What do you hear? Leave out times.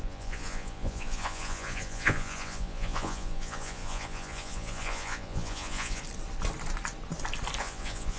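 Bibimbap being mixed with a spoon in a large stainless steel bowl: wet squishing of sauced rice and vegetables, with frequent small clinks and scrapes of the spoon against the bowl.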